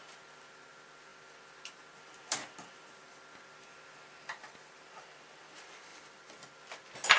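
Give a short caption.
Scattered sharp clicks and taps of the steel clamp and fittings of a guided knife-sharpening system as a knife blade is repositioned and clamped.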